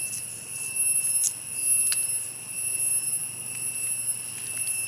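Steady high-pitched insect drone in the forest, a continuous even whine with no pulses, with a few faint clicks.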